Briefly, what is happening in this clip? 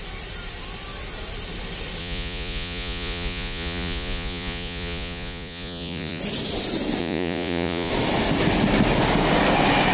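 A steam-hauled heritage passenger train, the locomotive 3801 with its carriages, running past along a station platform.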